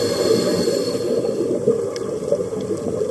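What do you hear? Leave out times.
Scuba diver breathing through a regulator underwater: long swells of low rumbling exhaust bubbles, with short hissing inhalations in between.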